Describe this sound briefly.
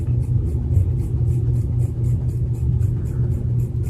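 Small scissors snipping through a section of thick natural curly hair.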